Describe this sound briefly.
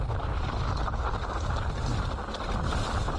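Mountain bike descending a rough trail at speed: steady wind buffeting on the camera microphone over the rumble and rattle of tyres and frame.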